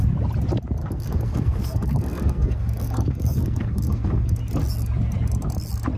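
Wind buffeting the microphone aboard a small boat: a steady, loud low rumble with a noisy hiss above it and a few light knocks.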